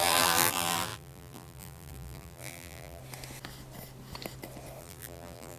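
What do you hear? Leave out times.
A utility knife blade scraping through leather in several long strokes along a steel ruler, after a few sharp clicks early on.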